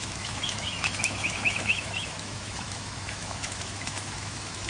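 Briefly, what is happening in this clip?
Mute swans and mallards feeding on the water.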